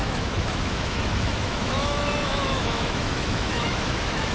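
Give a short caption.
Loud, steady rush of heavy falling water from the Iguazú Falls, an even noise with no breaks.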